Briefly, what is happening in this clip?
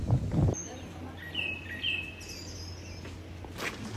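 Small songbirds chirping in quick runs of short high notes, repeating throughout, over outdoor background noise.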